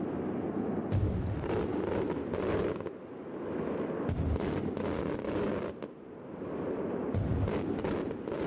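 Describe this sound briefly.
Daylight aerial fireworks shells bursting overhead.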